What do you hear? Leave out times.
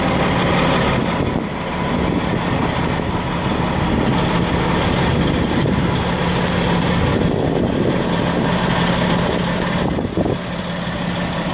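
Freightliner Columbia semi-truck's diesel engine idling with a steady hum, under an uneven rushing noise that swells and fades.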